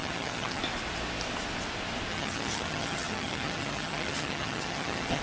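Steady kitchen background noise, a low even hiss with faint scattered light ticks and crackles, with no speech over it.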